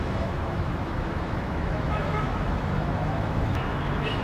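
Steady city street traffic noise, a low rumble, with a couple of short faint horn toots about two seconds in and near the end.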